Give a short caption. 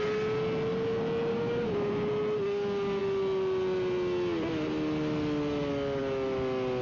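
Sport motorcycle engine running hard and steady at cruising speed, heard from the rider's position.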